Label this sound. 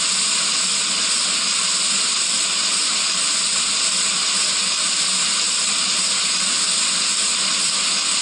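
hiss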